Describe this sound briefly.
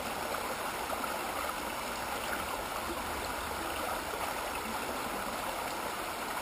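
Shallow river running over rocks.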